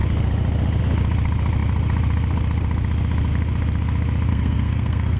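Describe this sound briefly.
Harley-Davidson V-twin engine running steadily as the motorcycle cruises at an even speed, a deep rumble with no revving.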